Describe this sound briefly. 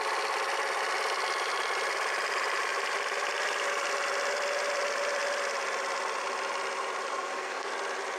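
Suzuki Address V50 scooter's 49cc four-stroke single idling steadily.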